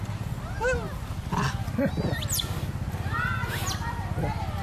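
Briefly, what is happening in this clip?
Young macaques giving short, arching coo and squeak calls again and again.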